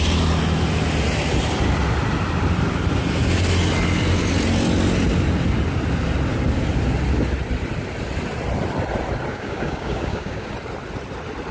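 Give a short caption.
City road traffic heard from a vehicle moving through it: engines and tyre noise.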